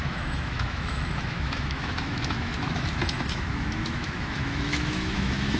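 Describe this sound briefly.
Footsteps on a paved path with faint irregular clicks, over a steady low rumble.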